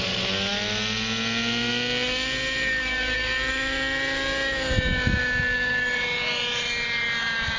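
Thunder Tiger 30 nitro RC helicopter in flight: its glow engine and rotor make a steady high whine that cuts in abruptly, the pitch rising and falling gently as it manoeuvres and sagging a little near the end as it moves away.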